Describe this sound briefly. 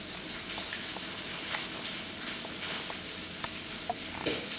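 A cat eating from a bowl: small, irregular clicks of chewing over a steady hiss.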